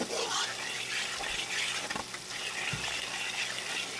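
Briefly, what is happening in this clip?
Flour and grease frying in a skillet, sizzling steadily while a metal fork stirs and scrapes through it in irregular strokes: a gravy roux being browned.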